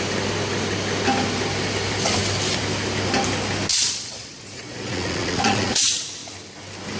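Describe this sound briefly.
Sticker labeling machine running with a steady motor hum.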